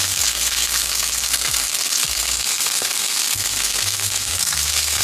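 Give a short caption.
Filled corn tortillas with meat, onions and cheese frying in a hot nonstick pan, a steady sizzle.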